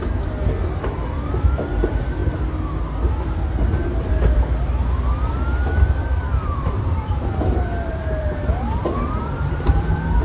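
Two or more emergency-vehicle sirens wailing at once, each slowly rising and falling in pitch and overlapping the others, over a heavy low rumble.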